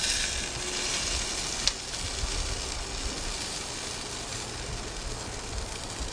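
Chicken wings sizzling on a portable propane grill, a steady hiss that is briefly louder in the first second, with one sharp click of metal tongs about two seconds in.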